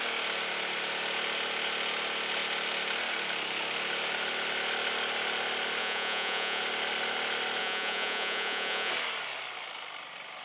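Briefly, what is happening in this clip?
Honda EU2200i inverter generator running under about 1570 W of heater load.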